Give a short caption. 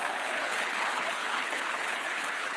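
A large arena audience applauding.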